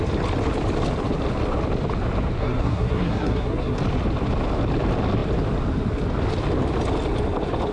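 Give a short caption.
Mountain bike running fast down a rocky enduro trail: steady wind rush on the action camera's microphone, with tyres rumbling over stones and the bike rattling.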